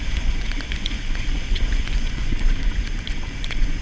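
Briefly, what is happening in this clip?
Wind buffeting a GoPro action camera's microphone as it rides fast downhill on snow, a constant low rumble, with the hiss and scattered ticks of sliding and scraping over the snow.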